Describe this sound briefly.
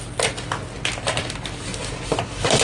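A stiff plastic stencil sheet being handled, crinkling and rustling in a few short crackles.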